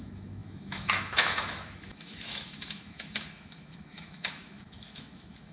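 Hand work on a long thin rod: a scrape about one and a half seconds in, then a few sharp separate clicks and knocks, over a low hum that fades out partway through.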